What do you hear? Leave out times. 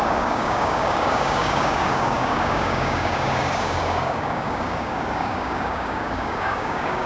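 Road traffic noise.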